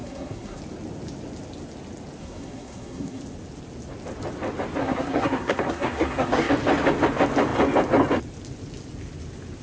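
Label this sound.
steam locomotive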